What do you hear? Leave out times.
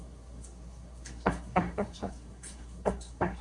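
Raw chicken quarters pressed and rolled by hand in marinade in a ceramic baking dish.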